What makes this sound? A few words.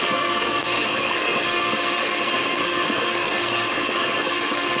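stand mixer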